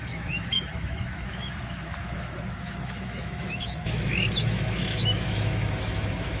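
Small birds chirping in short, scattered calls, several in a cluster around the middle. A single low thump sounds just after the start, over a steady low rumble.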